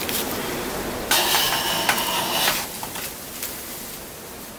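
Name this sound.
hand saw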